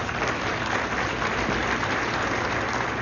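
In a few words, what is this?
applause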